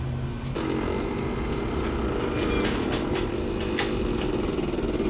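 The Jeep's HVAC blend door actuators running: a steady creaking whir that starts about half a second in, with a sharp click about three and a half seconds in.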